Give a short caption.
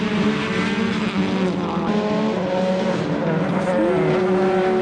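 Rally car engine revving hard on a tarmac stage, its pitch climbing and dropping again and again through gear changes, with some tyre squeal.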